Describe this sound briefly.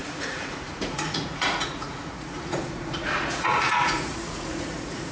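Metal clatter of a loaded rotisserie spit being handled and set into the oven's spit mounts.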